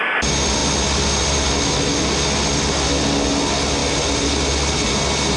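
Cessna 208 Caravan's PT6 turboprop engine and propeller running at taxi power, heard from outside the aircraft: a steady high whine over a low propeller drone. It comes in abruptly about half a second in.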